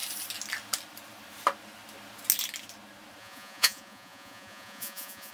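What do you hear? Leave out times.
Aerosol spray paint cans hissing in short bursts, about half a dozen, as paint is sprayed onto poster board. Sharp clicks and knocks come between the bursts.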